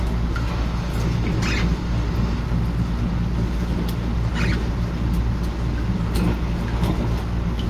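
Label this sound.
budgerigar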